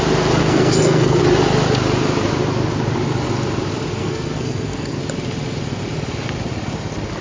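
Motor vehicle engine droning as it passes on a nearby road, swelling to its loudest about a second in and then slowly fading away.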